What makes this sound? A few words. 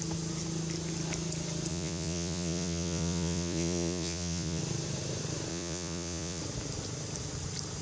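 engine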